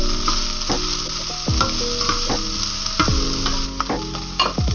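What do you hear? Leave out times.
Diced Spam, carrots and peas sizzling in a hot wok while being stir-fried, the slotted spatula scraping and knocking against the pan in frequent sharp clicks.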